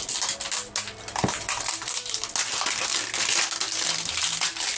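Thin plastic shrink-wrap film crinkling and crackling as it is peeled and pulled off a small plastic-and-cardboard toy box by hand, a dense run of quick crackles.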